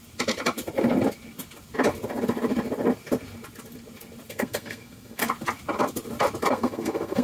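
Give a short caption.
Hands and a screwdriver working on a metal M4-style airsoft gearbox to open it: irregular small clicks, scrapes and taps of metal parts, with short pauses between them.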